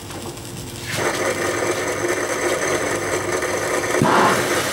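Lit smoke-bomb fuse fizzing and crackling, starting about a second in and settling into a steady hiss, with one sharp crack about four seconds in.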